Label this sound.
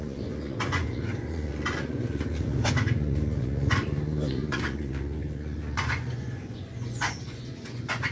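water basin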